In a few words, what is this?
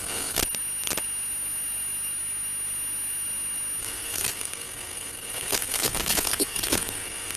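radio static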